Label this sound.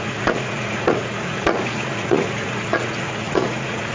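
hand tamper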